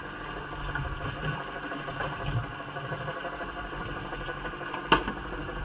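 Muffled underwater audio from a camera in a waterproof housing on a jig line: a steady mechanical hum with engine-like tones. One sharp click comes a little after four and a half seconds in.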